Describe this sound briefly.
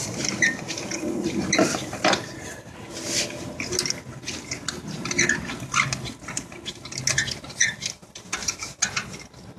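Scattered light clicks, taps and scrapes of a spark plug socket on an extension and ratchet being worked in an engine's spark plug well.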